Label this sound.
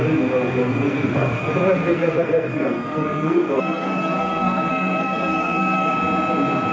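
machine whine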